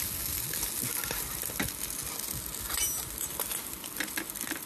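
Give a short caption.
Saury sizzling on a wire-mesh charcoal grill, with a wood fire crackling beside it. Scattered sharp clicks and pops.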